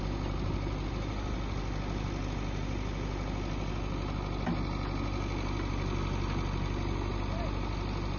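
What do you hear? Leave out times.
Diesel engines of a JCB 3DX backhoe loader and a tractor running steadily, with a few brief knocks from the working machine.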